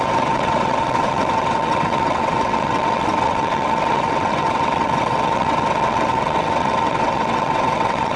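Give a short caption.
The Detroit Diesel Series 50 diesel engine of a 1996 Nova RTS transit bus idling steadily, with a constant whine over the engine drone.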